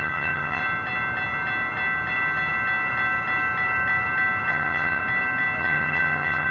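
Railroad grade-crossing warning bell ringing with quick, even strikes, a sign that a train is approaching, over a low rumble.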